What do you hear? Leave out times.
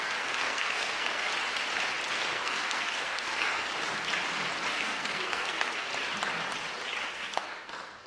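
Audience applauding.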